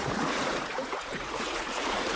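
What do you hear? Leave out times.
Water rushing and splashing along a sailboat's hull under sail, swelling and easing with the waves, with some wind rumble at times.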